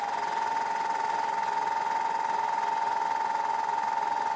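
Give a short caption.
Belt-driven air compressor starting up and running steadily, its pump newly bolted to a quarter-inch steel mounting plate to stop it bouncing. A steady loud whine over the running noise.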